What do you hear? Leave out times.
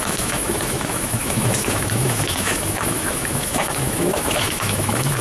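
Footsteps of people walking slowly in a group, heard as irregular scuffs and clicks, over a steady high hiss and a faint low murmur.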